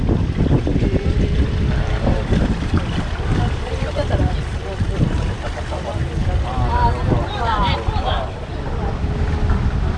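Wind rushing on the microphone and water running along the hull of a moving river sightseeing boat, a steady low rumble, with people talking briefly about seven seconds in.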